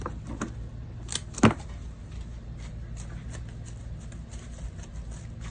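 Cut greens and flower stems being handled and pushed into an arrangement: a scatter of small clicks and rustles, with one sharp knock about one and a half seconds in. A steady low hum runs underneath.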